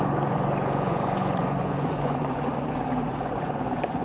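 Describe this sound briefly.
A small boat's motor running steadily at slow cruising speed, a low hum with a higher whine over it, against water and wind noise.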